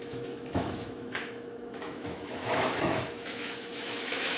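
Kitchen tidying: things being handled and put away on a counter, with a knock under a second in and a louder sliding sound ending in a knock about three seconds in, over a faint steady hum.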